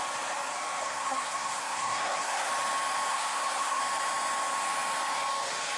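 Conair 1875 handheld hair dryer running on a steady setting: a constant rushing blow of air with a thin, steady whine from its motor.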